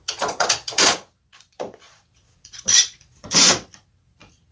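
Hand tools and clamps knocking, clattering and scraping against a wooden workbench as they are picked up and handled. There are quick clusters of knocks in the first second and a short scrape about three and a half seconds in.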